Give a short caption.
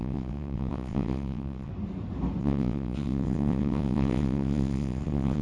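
Running sound inside a JR East GV-E400 series diesel-electric railcar in motion: a steady low drone over the rumble of wheels on the rails, with scattered rail-joint clicks.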